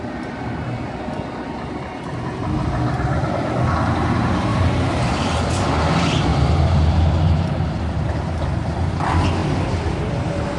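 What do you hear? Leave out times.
Heavy trucks driving past one after another, their diesel engines pulling away and working up through the gears, the engine pitch rising and dropping again at each gear change.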